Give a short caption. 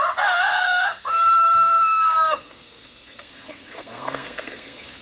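Chickens.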